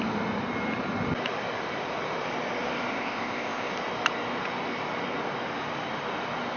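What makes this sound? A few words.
city ambience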